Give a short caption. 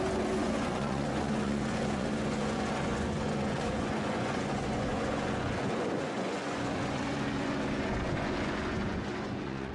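Military helicopter taking off.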